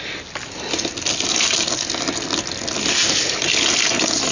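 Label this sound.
water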